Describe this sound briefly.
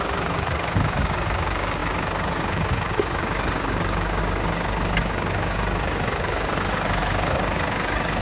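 An engine running steadily.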